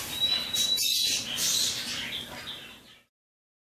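Ten-day-old budgerigar chick making high-pitched, raspy cheeps. The sound stops abruptly a little after three seconds in.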